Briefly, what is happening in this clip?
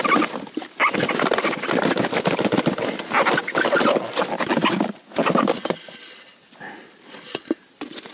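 Water poured from a plastic bottle at an ice-fishing hole, with the bottle crackling in the hand.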